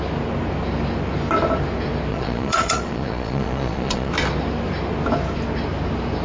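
Hammered aluminium yukihira saucepans knocking against the metal grates of a gas range as they are handled: a few scattered metallic clinks, the loudest a sharp double clink about two and a half seconds in, over steady kitchen noise.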